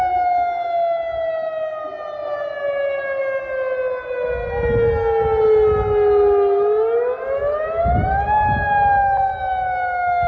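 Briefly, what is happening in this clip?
Outdoor tsunami warning siren wailing.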